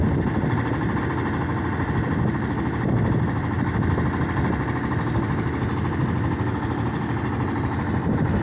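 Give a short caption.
A crane barge's diesel engine runs steadily alongside while its deck crane works, with a few short, louder knocks and clanks scattered through.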